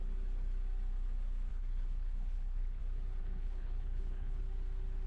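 A car running, heard from inside its closed cabin: a steady low rumble with a faint steady hum at one pitch above it.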